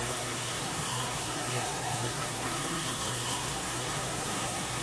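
Steady low hum of restaurant kitchen machinery, a constant drone with a few faint steady tones above it.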